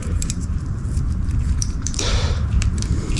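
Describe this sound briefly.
Hands handling a corroded Honda GCV160 carburetor: light clicks and scrapes of its metal parts.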